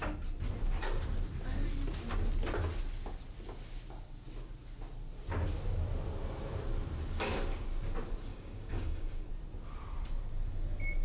vancouver, burrard street, hotel elevator
big hotel, pretending to be fancy, hotel elevator, servants and janitors entering and exiting on different floors
soundmap international
social ambiences/ listen to the people - in & outdoor nearfield recordings